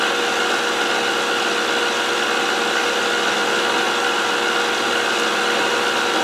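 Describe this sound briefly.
Benchtop milling machine switched on with a click, its spindle motor spinning up to a steady whine.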